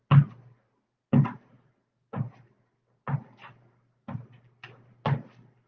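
Footsteps during butt-kick walks: a dull thud about once a second as each foot comes down on the floor, with a faint steady low hum underneath.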